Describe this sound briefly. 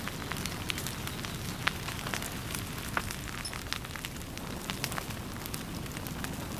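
Ferns and trees crackling and snapping as they burn where lava flows into forest. The snaps are sharp and irregular, scattered over a low steady rumble.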